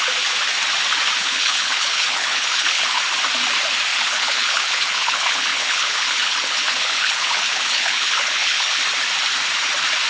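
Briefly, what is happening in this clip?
Small stream flowing: a steady, unbroken rush of running water.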